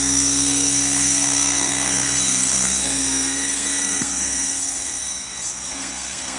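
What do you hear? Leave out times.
Radio-controlled model helicopter spooling up.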